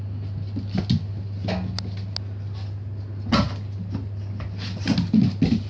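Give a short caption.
Cairn terrier puppies playing, giving short barks and whimpers at irregular moments.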